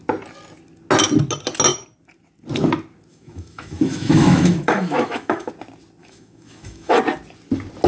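Metal chopsticks clinking and scraping against tableware in several short bursts, the loudest cluster about half a second in.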